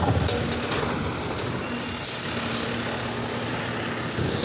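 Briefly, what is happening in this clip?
Automated side-loader garbage truck running steadily while its hydraulic arm grabs, lifts and empties a wheeled trash cart into the hopper. A few sharp knocks come from the arm and cart.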